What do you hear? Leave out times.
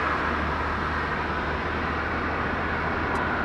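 Steady rushing hum of a parked Boeing 777 freighter on the apron.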